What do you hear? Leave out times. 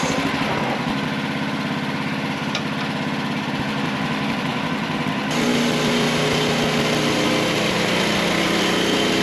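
Wood-Mizer LX55 band sawmill running steadily as it saws a tulip poplar log.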